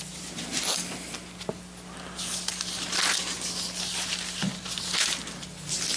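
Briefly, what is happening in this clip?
Thin Bible pages being leafed through while looking up a verse: a string of irregular paper rustles and flicks.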